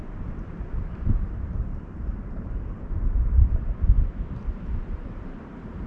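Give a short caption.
Wind buffeting the camera microphone in uneven low gusts, with a few crunching footsteps on frozen snow and ice.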